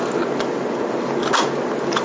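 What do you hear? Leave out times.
Scattered clicks and taps of a small plastic toy being handled, over a steady hiss.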